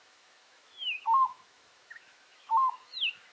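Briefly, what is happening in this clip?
Peaceful dove calling.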